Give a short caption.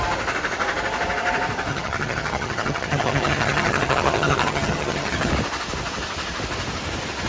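Carriage of a steam-hauled heritage train running along the line, heard from an open carriage window. The wheels clatter over the rails under a steady rush of track and wind noise, with irregular low surges throughout.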